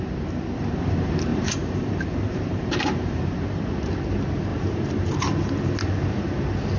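A handful of short metallic clicks and clinks as brake pads are worked out of a disc brake caliper, the sharpest about three seconds in. A steady low rumble runs underneath.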